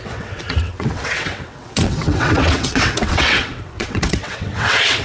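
Close rustling and scattered sharp clicks of hand handling, with cloth rubbing in short hissy swells.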